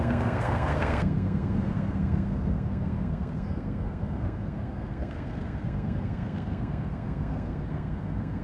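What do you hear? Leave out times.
Outdoor rumble of distant road traffic and wind on the microphone.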